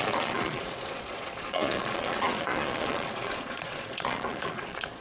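Wooden spoon stirring a stew of meat, chickpeas and dried fruit in a stainless steel pot, over a steady sizzle of hot olive oil. The spoon knocks against the pot a few times from about one and a half seconds in.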